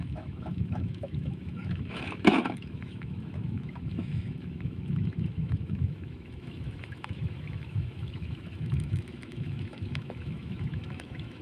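Water lapping against the hull of a small wooden boat, with wind on the microphone. A quick run of light ticks at the start, and one sudden loud thump about two and a half seconds in.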